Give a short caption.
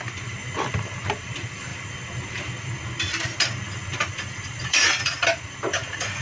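A little cooking oil heating in a wok on a gas burner: scattered faint ticks and pops.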